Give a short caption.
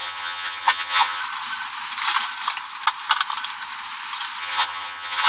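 Irregular small clicks, taps and rustling of wires and metal parts being handled at an electrical breaker panel during wiring, with a louder knock late on.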